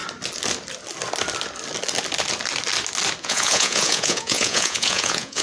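Small plastic snack packet of corn puffs being torn open and crinkled in the hands, with irregular crackling rustles.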